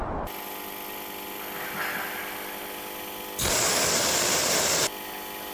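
Steady industrial machinery hum with several fixed tones. About three and a half seconds in, a loud hiss of arc welding cuts in for about a second and a half and stops abruptly.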